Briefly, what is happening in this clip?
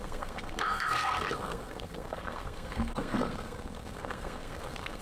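Chicken and vegetable curry bubbling and sizzling in a large wok over an open fire, a steady crackling simmer.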